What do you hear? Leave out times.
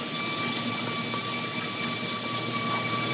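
Sandpaper on a hand sanding board rasping over cured body filler on a car's quarter panel.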